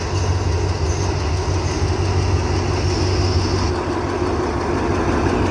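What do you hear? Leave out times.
Alsthom diesel-electric locomotive running light, its diesel engine's low steady rumble growing gradually louder as it approaches and draws alongside.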